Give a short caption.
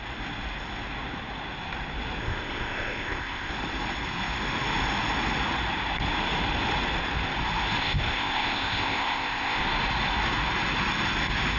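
Snowboard sliding and carving down a groomed run: a steady scraping hiss of the board on the snow mixed with wind on the microphone, growing louder as speed builds.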